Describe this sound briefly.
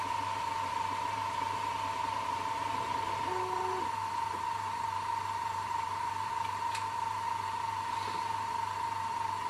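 Ortur Laser Master diode laser engraver etching a bowl with its air assist blowing: a steady high-pitched tone over a low mains-type hum.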